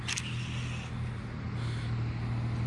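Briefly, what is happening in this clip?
Low, steady engine hum of a nearby motor vehicle, slowly growing louder.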